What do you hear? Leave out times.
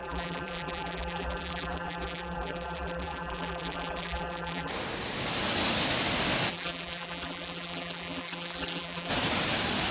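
The Great Falls of the Passaic River: a waterfall rushing steadily, with an even wash of noise and no breaks.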